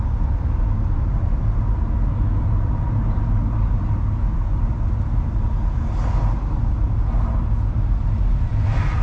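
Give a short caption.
Car driving in city traffic: a steady low rumble of road and engine noise, with other vehicles swelling past a few times.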